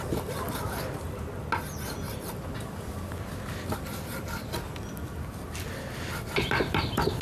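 Cleaver cutting raw liver on a wooden chopping board. It begins as quiet slicing with a single knock about one and a half seconds in. Near the end it becomes rapid chopping, about five strokes a second, as the liver is minced fine.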